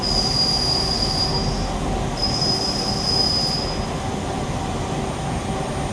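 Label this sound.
metal squeal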